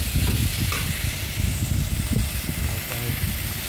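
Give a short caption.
Steel spoon scraping and clinking against a metal kadhai as diced potatoes, onions and tomatoes are stirred, with the vegetables sizzling in hot oil under the repeated clinks.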